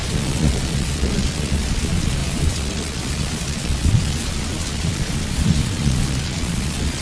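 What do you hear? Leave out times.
Steady rain falling.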